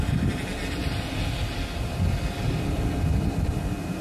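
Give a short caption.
Yuneec Typhoon H hexacopter's rotors whirring in flight.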